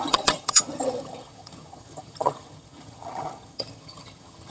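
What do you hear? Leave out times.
Metal cutlery clinking and scraping on a ceramic plate.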